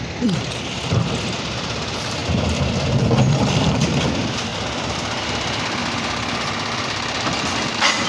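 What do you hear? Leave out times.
Automated side-loader garbage truck running close by: steady engine and machinery noise.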